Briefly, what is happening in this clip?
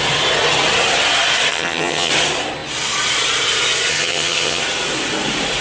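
Rear-wheel-drive MST RC drift car driving and sliding on a concrete floor.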